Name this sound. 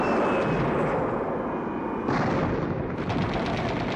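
machine gun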